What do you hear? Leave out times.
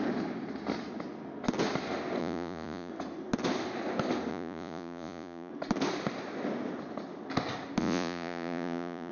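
Fireworks display.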